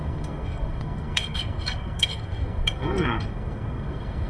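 Metal knives and forks clinking against ceramic plates as grilled papaya slices are cut, a scattering of short light clinks.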